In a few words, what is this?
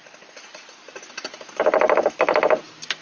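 paintbrush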